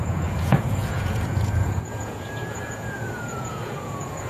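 Distant siren wailing slowly: one faint tone that rises, holds, then falls over about three seconds, and starts to rise again at the end. A single sharp knock, the loudest sound, comes just under a second in.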